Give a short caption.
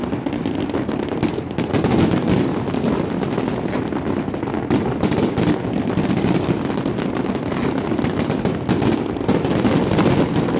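Large fireworks display going off in a dense, continuous stream of bangs and crackling, the reports running together with no pause.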